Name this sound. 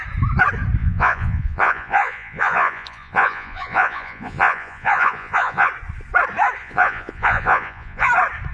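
dog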